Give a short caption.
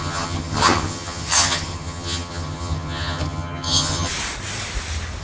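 A fabric pet carrier being handled and opened on a wooden floor: rustling and rubbing.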